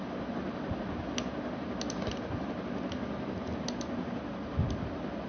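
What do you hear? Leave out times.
Scattered sharp clicks of a computer mouse and keyboard, several in quick pairs, over a steady background hiss.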